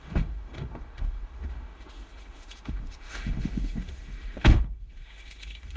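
Handling noises inside a car: rustling and small knocks as someone moves in the seat, with one sharp click or knock about three-quarters of the way through.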